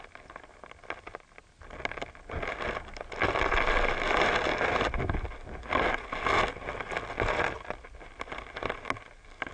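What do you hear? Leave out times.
Creek water heard through a submerged camera: irregular crackling and rustling with sharp clicks.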